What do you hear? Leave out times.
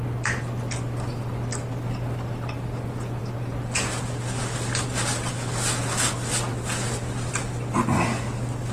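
Close-miked mouth chewing.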